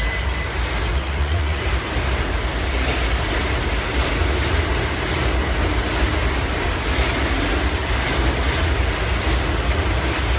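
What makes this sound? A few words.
fireworks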